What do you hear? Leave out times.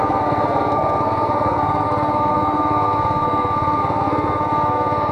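Kohler K241S single-cylinder engine of a Wheel Horse 953 garden tractor running steadily at an even speed.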